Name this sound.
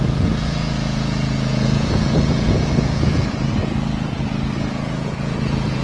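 mower engine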